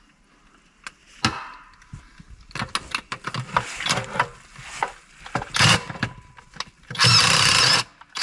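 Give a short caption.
Cordless impact wrench undoing the wheel nuts on a large all-terrain-vehicle wheel, running in repeated loud rattling bursts with pauses between them.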